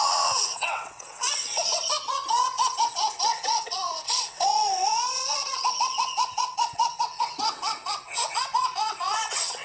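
A baby laughing hard in long runs of quick belly-laugh pulses, several a second, with brief breaks between runs.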